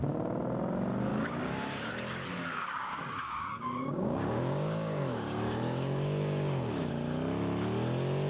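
A car doing a burnout and donuts. Its tyres squeal and spin on the tarmac while the engine runs at high revs; from about halfway the engine revs rise and fall in repeated long swells as the driver works the throttle.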